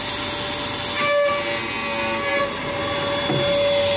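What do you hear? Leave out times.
Edge-banding corner rounding machine running with a steady motor whine.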